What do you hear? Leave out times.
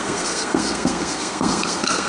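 Marker pen writing on a whiteboard: a long, irregular run of short strokes and taps, many with a thin squeak, as a sentence is written out letter by letter.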